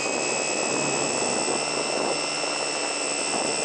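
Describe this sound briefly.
Electric motor and propeller of a HobbyZone Super Cub RC plane heard from on board: a steady high whine over rushing air.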